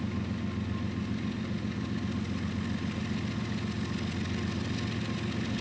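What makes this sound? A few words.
diesel locomotive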